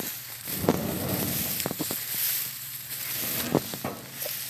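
Kubota DC-105X combine harvester's engine running at a low idle, a steady hum under crackling, rustling noise with scattered sharp clicks.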